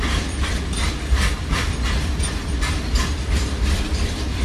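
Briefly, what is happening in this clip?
Loaded BOXN open coal wagons of a freight train rolling past, their wheels clattering steadily over the rail joints with a deep rumble.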